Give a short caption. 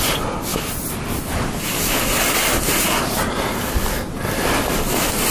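Scratchy rustling and scraping of loose hay in a plastic barrel feeder.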